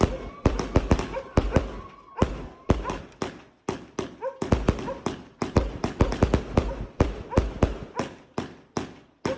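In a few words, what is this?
fireworks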